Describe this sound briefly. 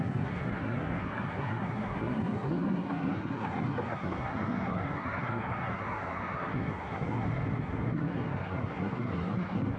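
Jet airliner engines running, a steady loud rush with a whine that slowly shifts in pitch, with wind gusting on the microphone.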